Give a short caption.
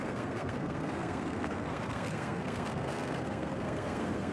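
Steady wind rush over the microphone of a camera on a moving motorcycle, with the motorcycle's running and road noise underneath.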